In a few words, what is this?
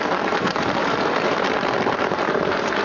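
fireworks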